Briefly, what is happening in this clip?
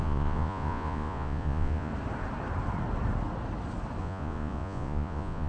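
Steady low rumble of road traffic.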